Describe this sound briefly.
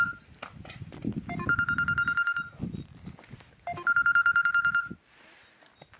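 A telephone ringing.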